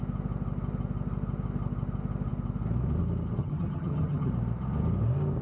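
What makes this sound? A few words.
truck exhaust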